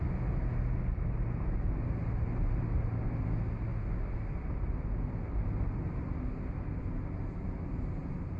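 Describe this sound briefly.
2017 Mazda MX-5's four-cylinder engine running at a steady cruise, its low hum under heavy wind and road noise in the open-top cockpit.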